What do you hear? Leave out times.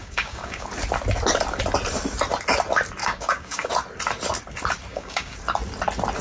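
A pig eating pumpkin mash and feed from a metal pan: a continuous run of wet chewing and smacking, with irregular clicks as the snout works through the food.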